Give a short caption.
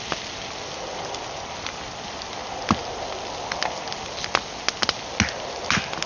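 Sharp wooden cracks and snaps at irregular intervals, sometimes several in quick succession, over a faint steady hiss.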